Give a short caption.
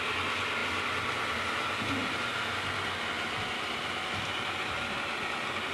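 HO-scale model train running past: a consist of model diesel locomotives and covered hopper cars making a steady running sound.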